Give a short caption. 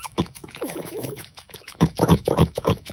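A French bulldog licking and lapping whipped cream: quick runs of wet tongue smacks and lip-licking.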